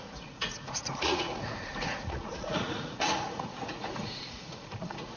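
Tall stools being carried and set down on a stage floor: several knocks and scrapes, the loudest a little past two and a half seconds in.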